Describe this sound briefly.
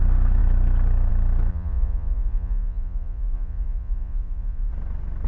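Stock exhaust of a Hyundai i20 Elite's 1.2-litre four-cylinder petrol engine on the move, mixed with road and wind noise.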